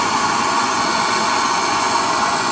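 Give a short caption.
Handheld gas blowtorch burning with a steady hiss, its flame heating a seized driveshaft to loosen it.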